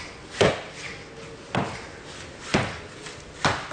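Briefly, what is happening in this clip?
Slow steps of a person walking with a cane on a hard floor.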